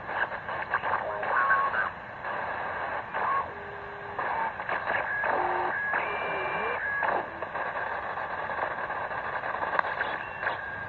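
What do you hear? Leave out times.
Tecsun PL-600 shortwave receiver in SSB mode being tuned across the 20-metre amateur band: a steady hiss of band noise.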